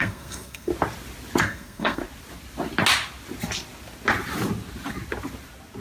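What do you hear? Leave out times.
Irregular knocks, shuffles and rustles in a small echoing room as a person moves about and gathers towels off a concrete floor.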